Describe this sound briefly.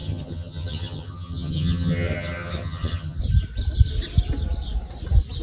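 Farmyard animal calls.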